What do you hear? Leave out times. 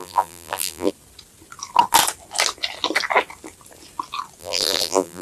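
Close-miked eating of soy-sauce marinated raw crab.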